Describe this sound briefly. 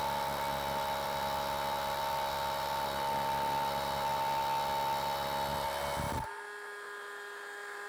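Cordless DeWalt 1-1/8-inch SDS Plus rotary hammer with its attached dust extractor, drilling a 5/8-inch hole into concrete. It runs steadily under load and goes in deep with no dust.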